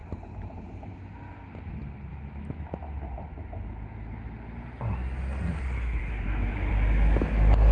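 A road vehicle passing, swelling from about four and a half seconds in to a peak near the end and then fading, over a low wind rumble on the microphone.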